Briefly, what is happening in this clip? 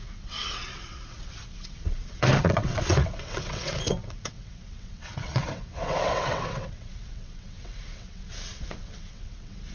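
Household objects such as plastic bottles and containers being picked up, moved and set down: scattered knocks and thumps with some rustling.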